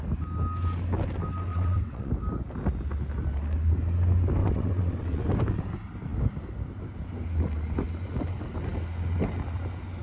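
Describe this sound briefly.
Heavy diesel vehicle engine running under varying load while its reversing alarm beeps in two runs.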